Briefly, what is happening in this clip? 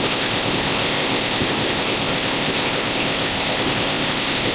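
Heavy rain pouring down in a severe storm ahead of a tornado, a loud, steady hiss.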